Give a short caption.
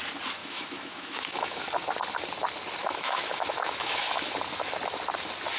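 Cooking over a wood fire, with a wok of fish.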